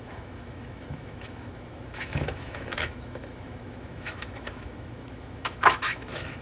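Photo cards and printed paper items being handled: scattered light taps and rustles, with a short burst of handling about two and a half seconds in and a sharper double clack about six seconds in.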